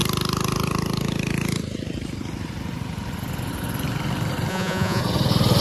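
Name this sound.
mini bike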